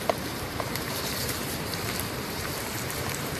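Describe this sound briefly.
Minced meat and chopped onion sizzling in oil in a metal frying pan over a wood fire, with scattered small pops and crackles.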